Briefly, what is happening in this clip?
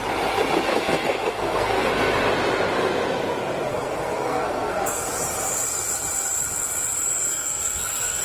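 Passenger train of coaches rolling past close by and drawing away, its wheels running over the rails.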